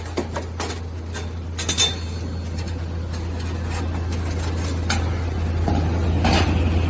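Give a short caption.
Laser-cut sheet-steel parts clinking and knocking against the sheet as they are pushed out and lifted by hand: scattered sharp metallic clicks.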